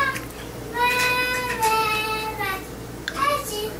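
High, drawn-out wailing cries: a short one at the start, a long, slowly falling one of nearly two seconds beginning about a second in, and a brief one near the end.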